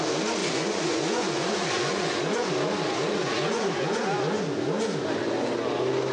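Race motorcycle engine blipped over and over, its note rising and falling evenly about two and a half times a second, then holding a steady note for the last couple of seconds.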